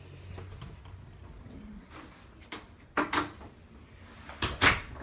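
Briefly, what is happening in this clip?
An interior door being handled.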